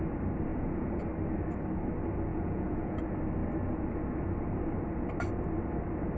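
Fork and spoon clinking against a ceramic bowl while eating: a few faint ticks and two sharper ringing clinks, the clearest about five seconds in and another near the end, over steady room noise.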